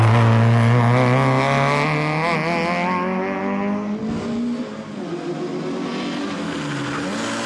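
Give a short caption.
Citroen Saxo rally car's engine revving hard and lifting off again and again as it is driven through the course, with tyres squealing on the tarmac.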